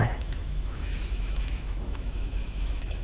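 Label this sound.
clicks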